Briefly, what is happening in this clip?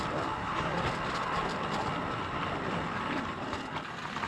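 Electric model trains running continuously on track.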